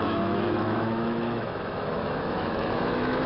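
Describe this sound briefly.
Vintage two-stroke scooters, Lambrettas and Vespas, pulling away one after another, several engines running at once with their pitch rising repeatedly as each accelerates past.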